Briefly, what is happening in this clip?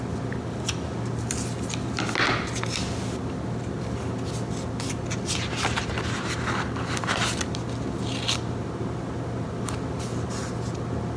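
Paper stickers being cut with small scissors and handled: scattered light clicks and rustles.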